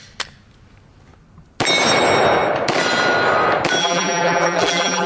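A few clicks as a Glock 20 Gen 4 10mm pistol is handled, then five loud 10mm pistol shots about a second apart, with steel targets ringing after the hits and the shots echoing.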